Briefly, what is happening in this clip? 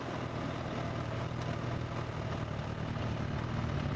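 Suzuki GSX-R 1000 inline-four motorcycle engine heard from the rider's position.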